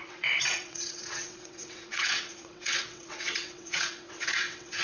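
Black pepper mill being twisted by hand, a series of short gritty grinding rasps, about two a second in the second half, after a few sharper handling clicks at the start.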